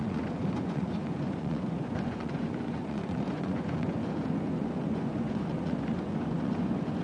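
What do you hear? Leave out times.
Airbus A320 cabin noise on approach.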